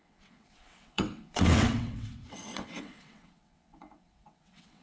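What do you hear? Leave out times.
Hammer striking a center punch on a steel angle-iron bracket, marking the centres of holes to be drilled.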